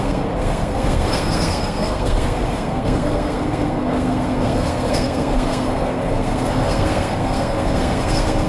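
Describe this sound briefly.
Interior sound of a Mercedes-Benz O530 Citaro Facelift city bus standing with its diesel engine idling: a steady rumble with several held humming tones.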